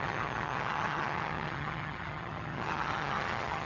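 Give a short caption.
Lo-fi experimental noise track.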